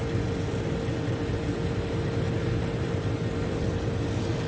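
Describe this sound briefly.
Brazing torch flame burning steadily against a brass fitting on a copper refrigerant line, a continuous hiss with a low rumble and a steady hum underneath.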